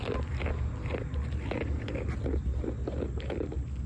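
A goat crunching and chewing treats taken from a person's hand: a run of small, irregular crunches.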